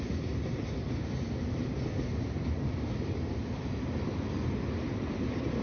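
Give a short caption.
Freight cars of a CSX mixed manifest train rolling past close by at speed: a steady, loud rumble of steel wheels on rail.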